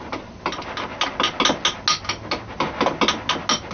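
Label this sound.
clicking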